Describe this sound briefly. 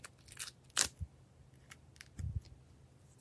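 Red glitter slime being squeezed out of a small plastic cup and pressed into a tray of glossy slime.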